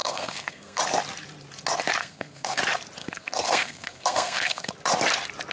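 A hand squishing and turning raw chicken pieces with sliced onion, green chillies and spice paste in a steel kadai: a string of squelches, roughly one every half to two-thirds of a second, with sharp clicks among them.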